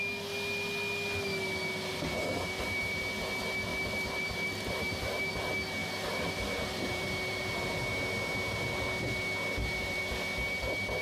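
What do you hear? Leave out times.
Vacuum cleaner running with its hose pressed onto a blocked marine-toilet waste pipe, a steady whine over the rush of suction.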